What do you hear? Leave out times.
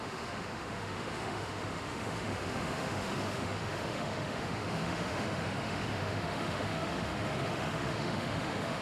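Pair of ÖBB class 1020 electric locomotives running through a yard with a freight train, giving a steady rumbling noise.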